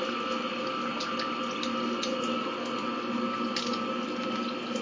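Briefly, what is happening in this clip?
Submersible sump pump humming steadily while water trickles and drips into the crock. The pump has switched on but is hesitating and not yet pumping out.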